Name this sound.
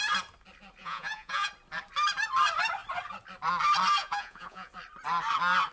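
goose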